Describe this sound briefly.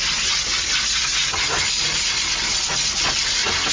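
Water from a handheld bathing sprayer hissing steadily as it is worked through a husky's wet coat in a stainless steel tub.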